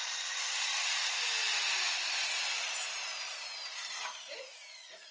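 Electric power tool motor running at full speed, then let go about a second in. Its whine falls steadily in pitch as it coasts down, fading almost out near the end.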